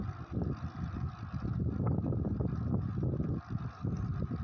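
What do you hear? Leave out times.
Wind rumbling and buffeting on the microphone of a camera mounted on a moving road bike, with a few brief lulls.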